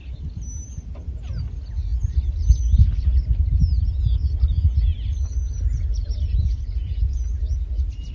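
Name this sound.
wind, birds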